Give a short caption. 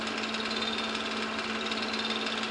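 Film projector running: a steady mechanical hum and clatter that does not change.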